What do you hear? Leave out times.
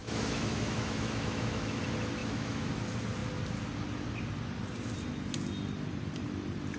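A steady low droning hum over a background hiss, like a distant motor.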